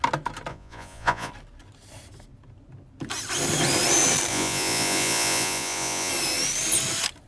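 Makita cordless drill boring a fixing hole into the wall: one continuous run of about four seconds, starting about two and a half seconds in, with a steady motor whine, then stopping abruptly. Before it come a few light knocks and clicks.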